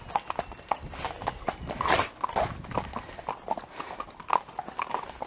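Horses' hooves clip-clopping, an uneven run of hoofbeats from a group of horses being ridden.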